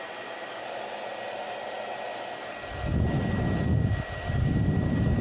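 Irresistible Me Onyx Professional infrared hair dryer running just after being switched on: a steady rush of air with a thin, high steady whine. A heavy low rumble joins about two and a half seconds in.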